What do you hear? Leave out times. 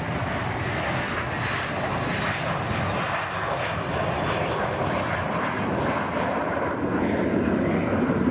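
Boeing 737-200's Pratt & Whitney JT8D low-bypass turbofans at takeoff power as the jet rolls down the runway, passes and climbs away.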